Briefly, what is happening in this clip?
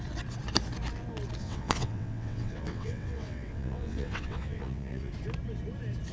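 Trading cards being handled and flipped through by hand, with a few sharp clicks as cards are snapped or slid against each other, over a low steady hum and faint distant talk.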